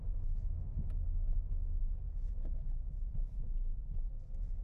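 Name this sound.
car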